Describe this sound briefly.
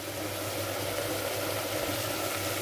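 Chicken and masala cooking in an aluminium pressure cooker on the stove, giving a steady, fairly quiet sizzling hiss with a faint low hum beneath it.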